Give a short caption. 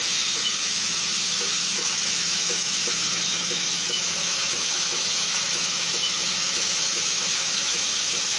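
Automatic transformer core-insertion and taping machine running with its vibratory bowl feeders: a steady hissing rattle over a low hum, with faint repeated ticks from the mechanism.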